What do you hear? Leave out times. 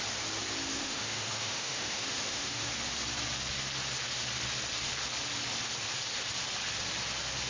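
Steady hiss of a thin waterfall pouring down a cliff face and splashing onto rock.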